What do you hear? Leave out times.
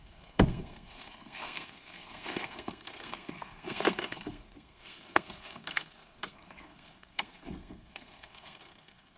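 Scattered knocks and clicks of a metal pry bar working at a padlocked iron hasp on an old wooden door.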